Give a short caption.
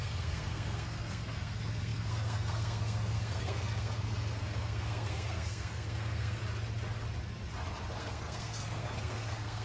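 Diesel-electric freight locomotives running with a steady, deep engine drone and a fast low pulse.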